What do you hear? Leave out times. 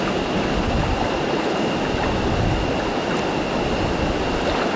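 Steady rush of river water running over shallow rocks, with wind buffeting the microphone. A thin, steady high-pitched tone sits above it throughout.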